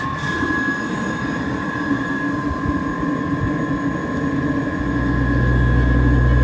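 A project rig's motor, fed by an inlet pipe, switches on and runs with a steady two-tone whine over a lower hum. A deeper rumble joins about five seconds in.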